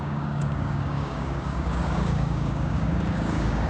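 Motorcycle engine running as it comes up along the road and passes close by, growing louder toward the end, over steady road-traffic noise.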